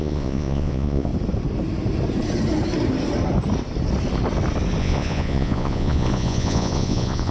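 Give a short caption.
Steady wind noise buffeting the microphone while moving along a road, with road and vehicle noise underneath.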